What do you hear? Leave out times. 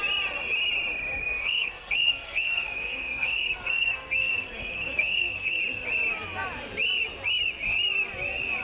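Protest crowd blowing many whistles in short, shrill blasts that repeat over and over, over the din of marchers' voices.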